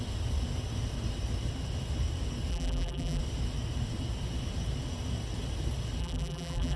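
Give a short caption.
Steady low rumble of a ship's engines and machinery heard inside a cabin, with a few faint, constant high-pitched tones on top.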